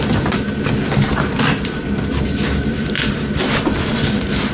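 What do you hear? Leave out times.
A cardboard shipping box being opened by hand: irregular clicks, scrapes and rustles of the cardboard flaps, packing tape and wrapping.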